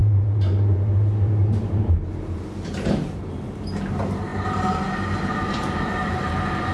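1974 DEVE hydraulic elevator: the steady hum of its pump motor stops about one and a half seconds in and a click follows. After a button on the car panel is pressed, a steady whine sounds for about three seconds and cuts off abruptly.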